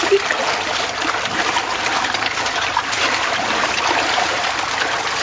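A crowd of fish feeding at a pond's surface, churning and splashing the water: a steady, dense patter of small splashes.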